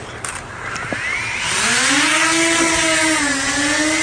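DJI Mini 2 quadcopter's motors spinning up for takeoff: a whine that rises in pitch from about one and a half seconds in, then holds nearly steady with a slight dip in pitch near the end.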